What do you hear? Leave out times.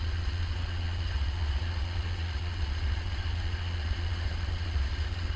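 Steady low rumble of a towboat's diesel engines running at low power as it eases a tow of barges into a river lock.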